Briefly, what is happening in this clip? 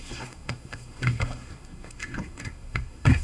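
Scattered small clicks and knocks of alligator-clip test leads being clipped onto a flashlight's circuit wires by hand.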